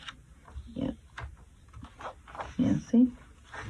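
A few short wordless murmurs from a person, the loudest about three seconds in, with paper rustling and light taps as journal pages are turned and pressed flat.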